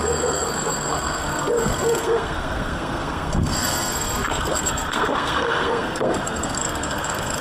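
A trout splashing at the water's surface near the fishing line: a dull low thud about halfway through, then a short run of sharp splashes over faint background noise.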